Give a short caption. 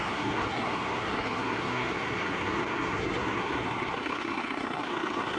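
Off-road 4x4's engine running under load as it climbs a steep, muddy track.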